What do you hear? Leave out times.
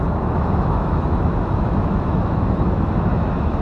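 Steady urban background rumble, like distant road traffic, with no single event standing out.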